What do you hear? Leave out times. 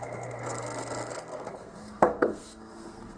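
Drill press running with a hole saw cutting through a plywood block: a rasping cut over the motor's steady hum.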